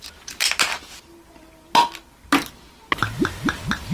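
Twist cap of a glass brandy bottle clicking open, with a sharp ringing clink about two seconds in. From about three seconds in, brandy glugs out of the narrow bottle neck into a small shot glass in a quick, even rhythm of about six glugs a second.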